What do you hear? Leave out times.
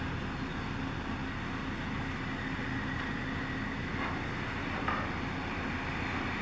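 Patterson natural-gas drilling rig running.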